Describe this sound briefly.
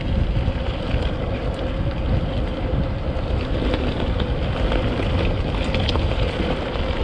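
Mountain bike rolling over a rough, potholed dirt track.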